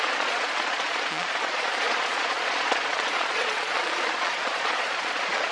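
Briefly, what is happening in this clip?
Steady patter of rain on forest foliage, an even hiss with an occasional sharper tick.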